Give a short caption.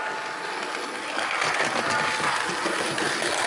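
Hornby OO gauge LMS Stanier Class 4P model locomotive running along the track.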